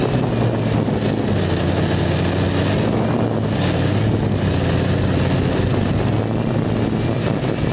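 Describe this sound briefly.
DJI F450 quadcopter's four 2212/920kv brushless motors spinning 10-inch propellers, heard from the camera on the airframe. A loud buzzing hum whose pitch wanders up and down with the throttle.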